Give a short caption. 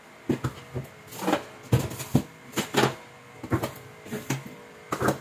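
Soft thumps and knocks, about a dozen in irregular succession, as small plastic bags of water are set into a refrigerator's freezer compartment.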